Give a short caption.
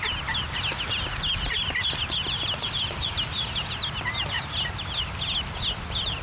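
Mallard ducklings peeping.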